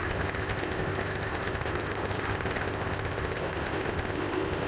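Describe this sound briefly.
Motorcycle engine running steadily while riding over a rough dirt and gravel track, with frequent small rattles and clicks from the bumps.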